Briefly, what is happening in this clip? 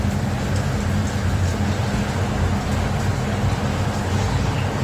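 Steady driving noise inside a moving car: a rush of tyres and road with a low, even engine hum.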